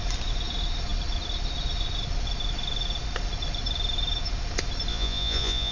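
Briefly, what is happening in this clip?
Night insects trilling high in pitch, in repeated pulsing runs that stop and start, over a steady low hiss and a thin constant tone. A few faint clicks are heard now and then.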